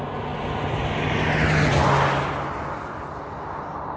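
A car driving past on the road, growing louder to its peak about halfway through and then fading as it goes away.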